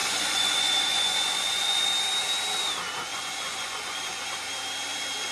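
Countertop blender running while making a smoothie: a steady motor whine that dips slightly in pitch about three seconds in.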